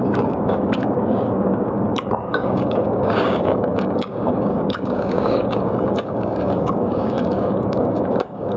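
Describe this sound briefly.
Close-miked eating: a person chewing and biting food with many small wet clicks and crunches.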